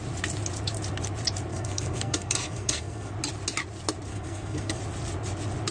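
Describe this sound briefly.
Holy basil leaves deep-frying in hot oil in a wok: a steady sizzle with frequent sharp crackles and pops, and metal utensils scraping and clinking against the wok as the leaves are stirred and scooped out. A steady low hum runs underneath.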